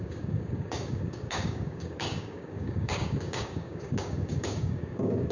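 Irregular sharp slaps and taps on a hard tiled floor during rough play with a small dog, about one or two a second over a low rumble of movement. The loudest slap comes near the end.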